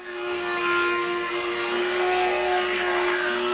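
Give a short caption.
Table saw ripping oak boards, a steady, dense cutting noise through the last two-thirds.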